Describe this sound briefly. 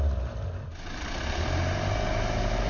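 Classic Land Rover engines running under load during a river recovery and climb-out.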